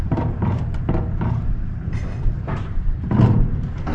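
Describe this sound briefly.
Metal wheelbarrow pushed along asphalt, with a plastic five-gallon bucket loose in its tray: a steady low rumble under irregular clanks and rattles as the bucket and tray jolt over the road.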